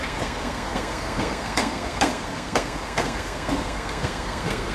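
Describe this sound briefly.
A Northern multiple-unit passenger train rolling past over pointwork.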